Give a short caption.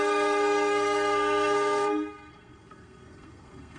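Diesel locomotive horn.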